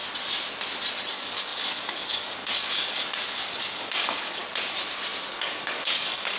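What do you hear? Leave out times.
Chalk writing on a blackboard: faint scratching strokes with sharp taps of the chalk against the board scattered throughout.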